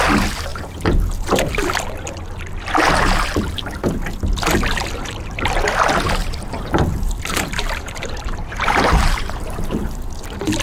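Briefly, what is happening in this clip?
Paddle strokes in the water beside a small wooden canoe.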